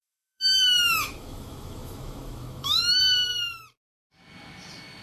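A kitten meowing twice: two high, drawn-out meows, the second a little longer, each dropping in pitch at its end.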